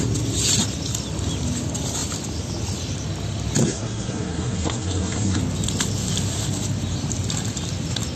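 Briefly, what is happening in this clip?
Hands digging and scooping wet mud out of a hole, with scattered short sharp clicks and pats over a steady low background noise.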